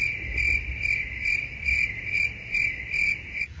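Cricket chirping, a high trill that pulses about three times a second and stops shortly before the end, over a faint low rumble.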